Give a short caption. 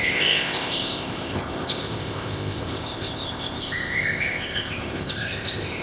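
Wild songbirds calling and singing faintly.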